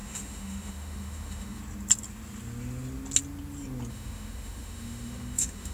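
Someone chewing fast food with their mouth close to the microphone, with a few sharp mouth clicks. A steady low hum from inside the car runs underneath.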